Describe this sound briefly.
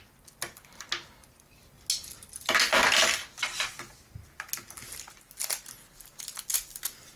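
Plastic battery wrapping crinkling and tearing, with scattered light clicks and taps as AAA batteries are handled and fitted into a graphing calculator's battery compartment.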